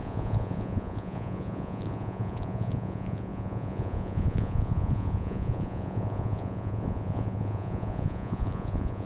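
A fishing boat's engine drones steadily close by, while a conventional saltwater reel is cranked in by hand, with a few sharp ticks a couple of seconds in.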